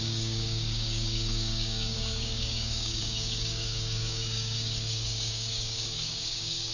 范姜祖堂, Xinwu Dist., Taoyuan City - Walking in the old house
Walking in the old house, traffic sound, Cicada cry, The plane flew through
Xinwu District, Taoyuan City, Taiwan, 26 July 2017